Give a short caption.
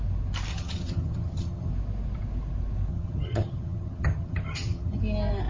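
Red onion wedges sizzling in hot oil in a non-stick frying pan.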